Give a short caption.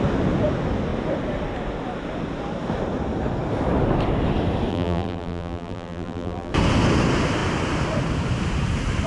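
Ocean surf breaking and washing up the sand, swelling and easing, with wind on the microphone.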